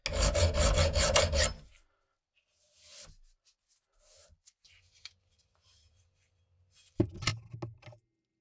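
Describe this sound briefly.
Hand file rasping across the steel bit of a Van Camp hewing hatchet, filing the edge.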